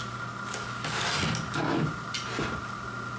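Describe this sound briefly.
A knife blade cuts along the edge of a cardboard record mailer, with scattered small clicks and taps.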